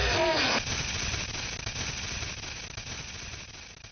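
A loud, sudden burst with a wavering pitch, under a second long, gives way to the hiss of TV static, which slowly fades.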